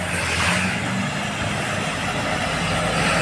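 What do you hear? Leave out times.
Car on the move: steady engine and road noise.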